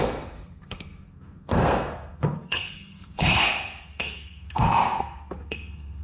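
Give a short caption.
A mallet striking a black walnut wedge, driving it into the kerf of an axe handle to lock the axe head on.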